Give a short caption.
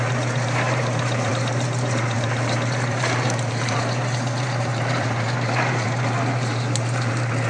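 Homemade wet rotary tumbler running: an electric motor and belt-and-pulley drive turn a 5-gallon cooler drum with a steady low hum. Over the hum comes a continuous swishing with faint ticks, from the water, soap and stainless steel pins tumbling in the ammo box inside the drum.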